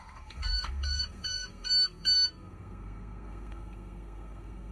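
PSI 8.8L V8 gas engine of a 2019 IC CE school bus starting, then settling into a steady, quiet idle. A dashboard warning chime beeps five times as it catches.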